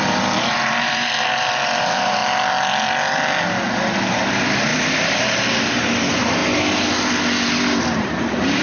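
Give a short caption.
Engines of lifted mud trucks running at high revs while racing through mud, the pitch climbing, holding and dropping as the throttle changes.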